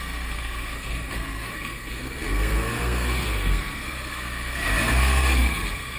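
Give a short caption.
Kawasaki 750 two-stroke jet ski engine driving a small jet boat, running steadily with its revs swelling and easing several times.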